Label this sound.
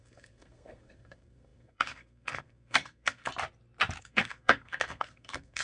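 dishes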